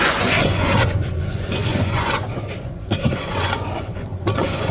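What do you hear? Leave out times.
Shovels scraping and scooping through heaps of loose volcanic ash in repeated, irregular strokes, with a few sharp knocks.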